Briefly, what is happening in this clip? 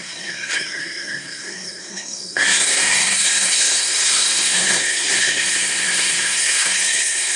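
A power tool working wood, loud in three long passes with quieter running in between.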